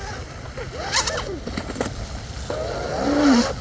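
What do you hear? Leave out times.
Brushless electric motor of a Blackjack 24 RC catamaran whining from across the pond, its pitch wavering slightly as it runs.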